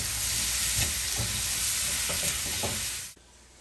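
Mushrooms and broccoli sizzling in oil and butter in a wok while being tossed and stirred with a spatula, with a few light scrapes against the pan. The sizzle cuts off abruptly a little after three seconds in.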